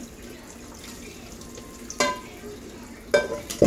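Kitchen tap running steadily into a stainless steel sink while a metal cooking pot is knocked against the sink. There are three ringing clanks: one about two seconds in and two close together near the end.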